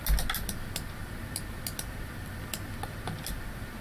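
Computer keyboard keys clicking, irregular and scattered, about a dozen presses in four seconds, with a low thump about a third of a second in.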